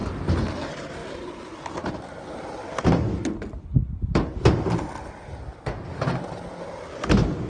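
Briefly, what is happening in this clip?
Skateboard wheels rolling over pavement and ramps, with sharp clacks and slaps of the board popping and landing tricks. The sound breaks off abruptly several times between short clips.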